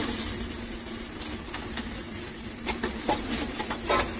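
Boiled mixed legumes tipped from a steel vessel into an aluminium kadai over a faint steady sizzle, with a few sharp taps of metal on the pan. The loudest tap comes about four seconds in.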